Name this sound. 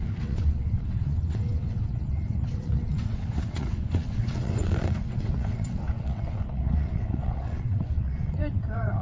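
horse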